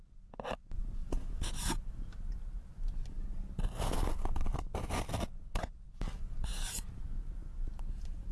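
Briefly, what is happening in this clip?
White plastic knife slicing and scraping through kinetic sand packed in a plastic tray, a grainy crunching scrape. It comes in about six strokes with short pauses between them.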